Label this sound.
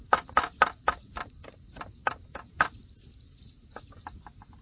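chopping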